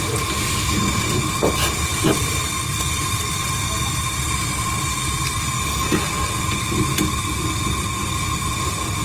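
Gas blowtorch flame burning with a steady hiss while it heats a copper pipe joint being soldered. The joint still holds water, so it needs more heat than usual before the solder will flow. A few faint ticks sound over the hiss.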